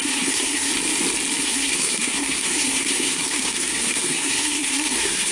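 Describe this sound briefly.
Motor-driven star roller drum turning steadily, with rice puffs tumbling inside as they are coated with black powder burst-charge mixture: a continuous hiss and drone with a few faint clicks.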